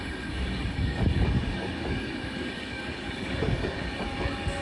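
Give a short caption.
Train of DSB double-deck coaches with a class EB electric locomotive rolling past.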